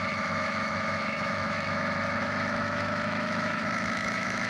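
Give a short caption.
BMW R nineT's air/oil-cooled boxer twin running at a steady cruise, with wind and road noise and a steady whine that drifts slowly up and down in pitch.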